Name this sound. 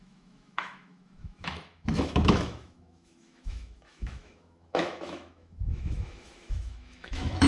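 clatter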